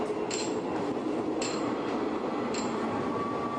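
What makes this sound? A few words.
electric train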